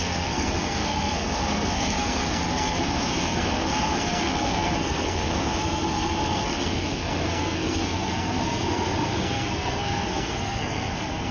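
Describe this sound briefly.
Transnet Class 36-200 EMD diesel-electric locomotives running with a steady low rumble as they pull grain wagons past at close range.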